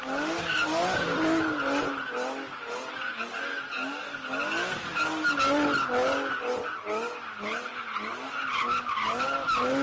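BMW E46 coupe drifting in circles: the rear tyres squeal steadily under wheelspin while the engine revs rise and fall rapidly, again and again, with the driver working the throttle.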